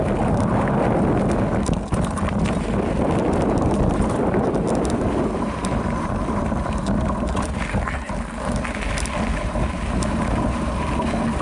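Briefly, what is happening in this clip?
Wind buffeting the microphone over the running noise of a Specialized Rockhopper Comp mountain bike descending a rough dirt trail: tyres rolling on dirt and rock, with a constant rattle of small knocks from the bike.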